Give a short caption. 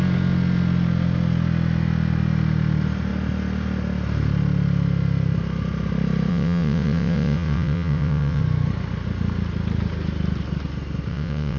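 KTM 390 Duke's single-cylinder engine through an Akrapovic Racing Line exhaust, running at cruising revs.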